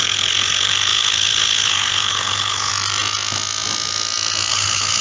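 Small handheld rotary tool with a router bit running with a steady high-pitched whine, being used to cut into a small plastic model-kit part; its tone changes about three seconds in as the bit is put to the plastic.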